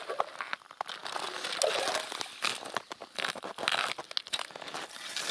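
Hand ice auger being turned in lake ice, its blades scraping and crunching through the ice with irregular crackling.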